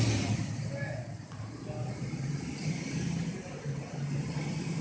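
Dodge Durango's engine running at low revs as the SUV crawls up onto a concrete ramp, with a brief swell in level right at the start.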